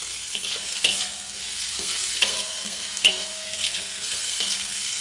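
Sliced sausage, meatballs and chicken sizzling in hot oil in an aluminium wok as they are stir-fried with a metal spatula. The spatula clangs against the wok about five times, and each clang leaves a short metallic ring; the loudest comes a little past the middle.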